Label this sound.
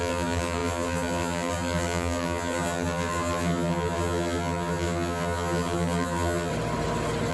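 tractor engine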